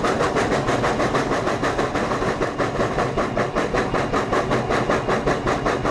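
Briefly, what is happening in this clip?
Exhaust chuffing from narrow-gauge steam locomotive No. 463, a K-27 2-8-2, working along the line in a quick, regular beat.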